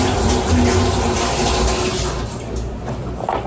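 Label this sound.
water tap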